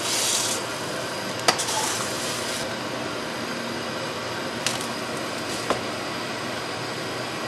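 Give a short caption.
A utensil stirring and clanking against a pot of biryani masala, with a steady low hiss underneath.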